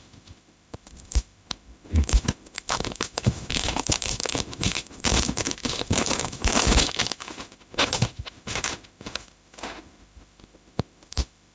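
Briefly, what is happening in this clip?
Hands tearing and peeling the thin plastic wrapper off a plastic toy capsule ball: scattered crackles and short rips.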